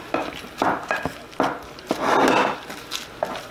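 Spatula pressing soaked bread slices down into a baking dish: several light, irregular knocks of the spatula against the dish, with a short scraping rush about two seconds in.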